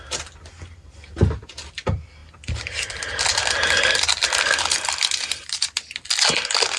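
Foil wrapper of a Pokémon booster pack crinkling and tearing as it is opened by hand, after a couple of soft knocks. A sharp, loud crackle of the foil comes about six and a half seconds in.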